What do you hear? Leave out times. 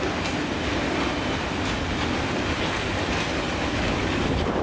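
Freight train of hopper wagons passing, its steel wheels clattering over the rail joints in a steady run of rolling noise.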